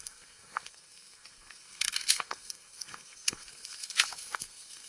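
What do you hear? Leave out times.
Footsteps through dry grass and scrub.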